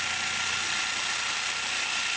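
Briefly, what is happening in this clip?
Modern-brand electric jigsaw running and sawing through a thick wooden plank: a steady high motor whine over the rasp of the blade.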